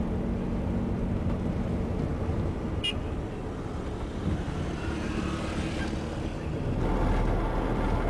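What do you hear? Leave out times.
A taxi's engine running, with road noise, heard from inside the cabin as it drives.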